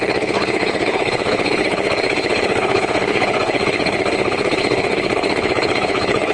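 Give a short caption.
An engine on a fishing boat running steadily, with a fast, even clatter.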